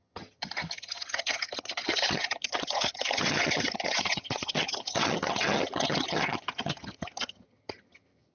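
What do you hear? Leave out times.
Plastic wrapper of a football trading card pack crinkling and tearing as it is opened by hand.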